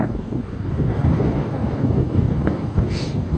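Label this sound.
horse hoofbeats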